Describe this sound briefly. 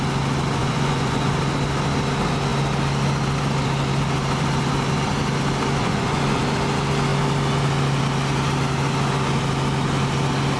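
Robinson R44 Astro helicopter, its six-cylinder Lycoming piston engine and rotor running steadily in flight, heard from inside the cabin as an even drone with a strong low hum.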